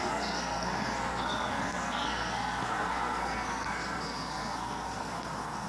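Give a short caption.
Woodland ambience.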